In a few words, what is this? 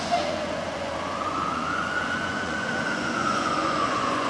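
siren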